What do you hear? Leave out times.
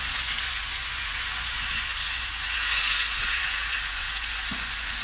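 Sweet potato leaves sizzling in hot oil in a pan on high heat, stir-fried with a wooden spatula that knocks softly against the pan a few times.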